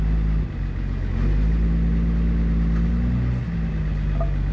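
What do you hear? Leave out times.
Engine of a truck-mounted crane running, its revs stepping up and down repeatedly as the hydraulic boom lifts a long concrete power pole.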